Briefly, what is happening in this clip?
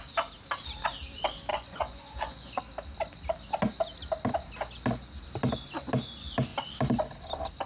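Chickens pecking scattered grain off bare dirt.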